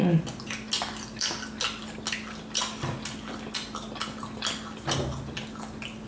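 Close-miked eating sounds: irregular wet clicks and smacks, two or three a second, from chewing grilled shrimp and pulling shrimp off a wooden skewer with the fingers, over a steady low hum.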